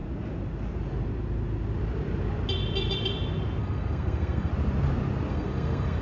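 Street traffic rumbling, with a vehicle horn giving a few quick, high toots about two and a half seconds in.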